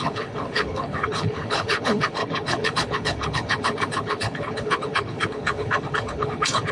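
Scratch-off lottery ticket being scratched, a rapid train of short, faint scraping strokes, about six a second.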